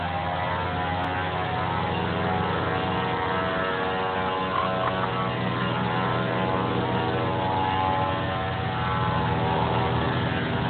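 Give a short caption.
A steady machine hum, its pitch drifting slowly.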